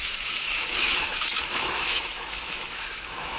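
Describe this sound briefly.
Swishing and scuffing of a waterproof orange suit and gloves as someone clambers over large weed-covered boulders, in several short bursts with a few sharp clicks of gear or hands against rock.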